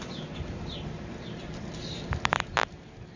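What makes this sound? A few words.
bird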